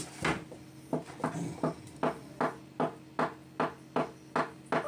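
A steady run of sharp taps or clicks, about two and a half a second, with a dog whining briefly near the end.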